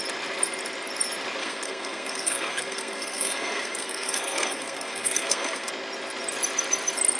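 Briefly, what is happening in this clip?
Milling machine spindle running as a twist drill cuts down through a bolt hole in a metal casting, opening up a quarter-inch pilot hole to full size.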